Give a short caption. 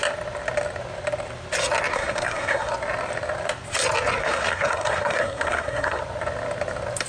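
Plastic balls rattling and rolling around the circular tracks of a three-tier plastic cat toy as a kitten bats at them.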